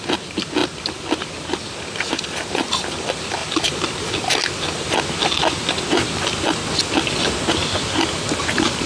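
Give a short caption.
Close mouth sounds of several men eating curry rice and green onion kimchi: chewing and lip-smacking in quick, irregular clicks.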